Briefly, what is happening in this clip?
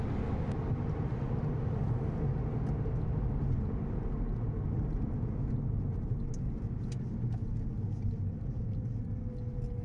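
Porsche 996 Carrera 4S's 3.6-litre flat-six engine running under way, with road noise.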